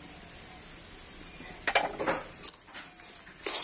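A metal spatula scraping and clinking against a metal kadai as mashed potato and chopped coriander are stirred. There are a few separate scrapes and knocks from about halfway in, and the loudest comes near the end.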